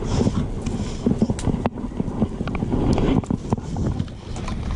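Someone climbing down through a tree: irregular knocks, scrapes and rustling of branches and leaves.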